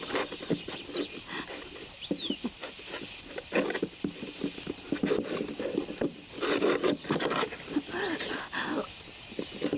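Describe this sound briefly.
Crickets chirping in a continuous, evenly pulsing trill, with scattered faint knocks and shuffling underneath.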